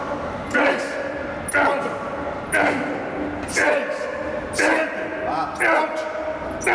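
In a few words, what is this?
man's voice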